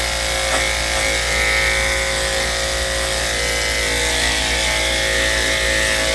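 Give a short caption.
Electric dog clippers running steadily while clipping a miniature poodle's coat.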